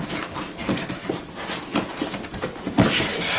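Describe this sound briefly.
A cardboard shipping box being handled and pried open by hand: irregular rustling and scraping of cardboard with a series of light knocks and a few sharper thuds.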